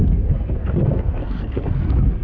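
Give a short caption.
Wind buffeting the microphone aboard a boat at sea, an uneven low rumble.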